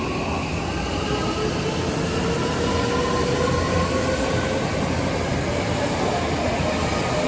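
Odakyu 5000-series electric train accelerating away from a stop, its Mitsubishi full-SiC VVVF inverter and traction motors giving several whine tones that climb slowly in pitch as it gathers speed, over steady wheel-on-rail running noise.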